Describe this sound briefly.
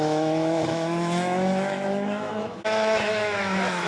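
Rally car engines revving hard through a corner, the pitch climbing and dipping with throttle lifts and gear changes.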